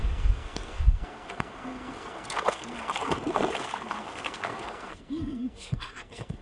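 Water splashing as a person wades and steps through a shallow, muddy river, with many short splashes. The splashing stops about five seconds in, leaving a few clicks and a short wavering voice-like sound.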